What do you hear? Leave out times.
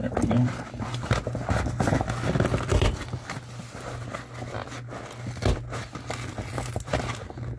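Cardboard shipping box being handled: scattered rustling and scraping with several sharp knocks, over a steady low hum.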